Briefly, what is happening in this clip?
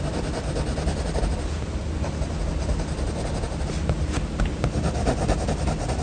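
Mechanical pencil scratching on sketchbook paper.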